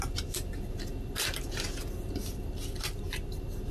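Die-cut paper tags being handled and laid down on a cutting mat: faint scattered rustles and light clicks, the loudest about one and a half seconds in.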